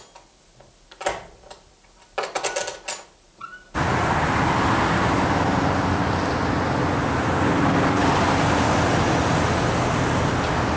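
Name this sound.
traffic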